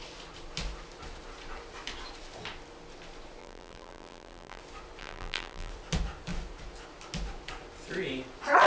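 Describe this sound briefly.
German Shepherd dog barking in short single barks, about six in all.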